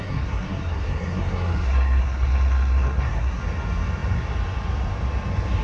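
Steady low rumble of a paint spray booth's ventilation fans running, heard muffled from outside the booth, with a few faint steady tones above it.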